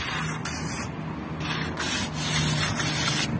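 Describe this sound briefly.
Steel trowel scraping across a wet sand-and-cement floor screed in repeated short strokes as the mortar is smoothed.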